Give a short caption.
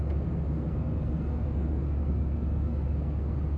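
Steady cabin noise inside an Airbus A320-214 in flight during the climb after takeoff: the constant drone of its CFM56 engines and rushing air, heaviest in the deep low end. A few faint clicks come through it.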